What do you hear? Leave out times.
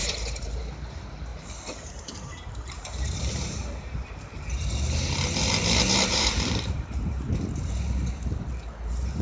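Engine of a pickup truck fitted with a snowplow, running as the truck manoeuvres, with a low rumble throughout.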